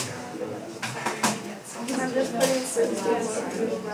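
Indistinct chatter of several students talking among themselves in pairs, with a couple of light clicks.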